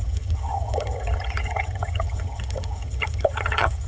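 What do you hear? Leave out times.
Underwater sound picked up through a camera's waterproof housing.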